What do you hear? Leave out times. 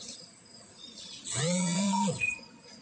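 Steady insect chirring with scattered bird chirps.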